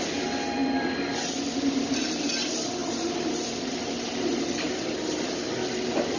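Press brake (sheet-metal bending machine) running with a steady machine hum.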